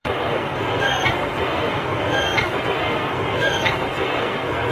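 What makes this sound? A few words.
chirp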